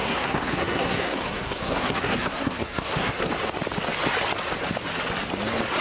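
A herd of wildebeest running through shallow river water: continuous splashing with many short hoof thuds on mud and water.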